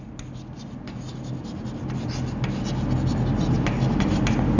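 Chalk scraping and tapping on a blackboard as words are written out, growing gradually louder, over a steady low hum.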